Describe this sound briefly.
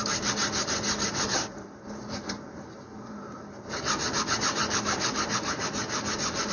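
A sealed wooden model-rocket fin being sanded with 220-grit sandpaper on a sanding bar.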